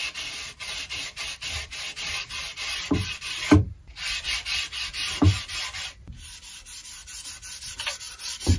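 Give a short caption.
Rhythmic rubbing strokes of a pad working Osmo Polyx-Oil into ash and mahogany rails, with a few knocks between runs.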